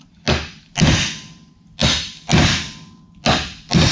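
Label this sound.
hammer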